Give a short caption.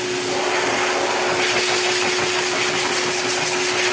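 K-9 heavy-duty forced-air dog dryer blowing through its hose onto a Bernese mountain dog's coat.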